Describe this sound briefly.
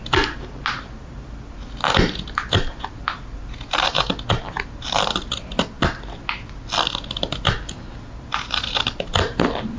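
Hook knife (spoon knife) cutting out the bowl of a wooden spoon: a run of short, crunchy scraping strokes at an uneven pace as shavings peel from the wood.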